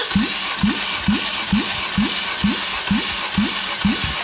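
Nissan MR20DE 2.0-litre four-cylinder engine being cranked over with its spark plugs out for a compression test, with a steady whir and a pulse about twice a second, each pulse rising briefly in pitch, as the gauged cylinder comes up on compression.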